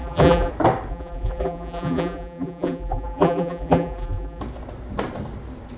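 Irregular knocks and clunks of things being handled, about seven in all, the loudest about half a second in.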